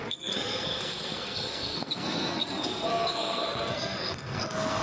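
Basketballs bouncing on an indoor court during a practice drill: a few separate sharp thumps ring out in the echoing sports hall, over the general noise of play.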